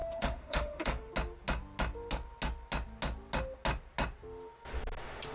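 Small hammer tapping a driver to seat a new valve stem seal on the valve guide of a Yamaha Raptor 250 cylinder head: quick light metallic taps, about three a second, each with a short ring. The tapping stops about four seconds in, and a louder steady noise follows near the end.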